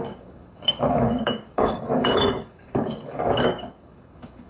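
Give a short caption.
Glass canning jars clinking and a metal ladle knocking against an enamel pot as tomato soup is ladled through a funnel into the jars: a dozen or so irregular sharp clinks with brief ringing.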